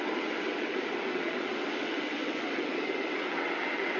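Steady mechanical hum and hiss of radio-controlled model trucks running across an indoor layout, with a faint high whine.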